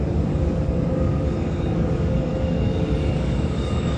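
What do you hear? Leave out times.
Steady, dense rumbling noise with faint high held tones over it, unchanging in level.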